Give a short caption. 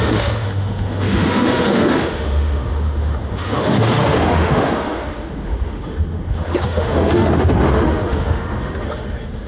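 Small waves washing up onto a sandy beach and running back.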